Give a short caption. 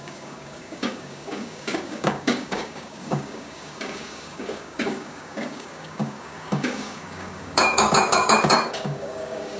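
Cockatiel's beak pecking and tapping at the hard plastic lid of a food tub, irregular sharp taps and clicks, as the bird tries to get inside.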